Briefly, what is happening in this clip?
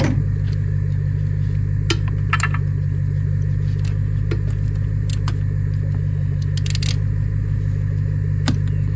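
Scattered light metallic clinks of hand tools working on the engine, over a steady low hum.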